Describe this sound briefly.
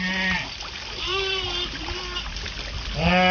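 Farm animals bleating: about five separate bleats.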